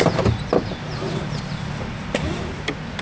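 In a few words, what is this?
car door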